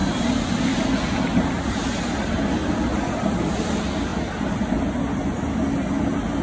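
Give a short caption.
Steady low mechanical hum of industrial machinery, with no distinct punching strokes or impacts.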